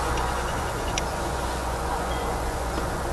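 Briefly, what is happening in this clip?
Steady background hum and hiss with a few faint, short, high tinkles like small chimes.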